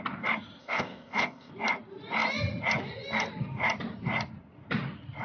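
Sharp metallic clicks, about two a second, from parts of a Hino 7D inline diesel injection pump being worked by hand.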